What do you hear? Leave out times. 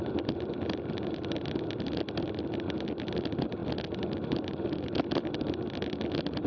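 Wind rushing over the microphone and a steady hum of tyres on the road during a road-bike ride, with frequent small clicks and rattles.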